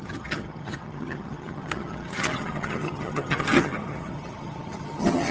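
Sheet-metal casing of a Dometic RV furnace scraping and knocking against its wooden compartment as it is twisted around by hand, a string of irregular clicks, rubs and thuds.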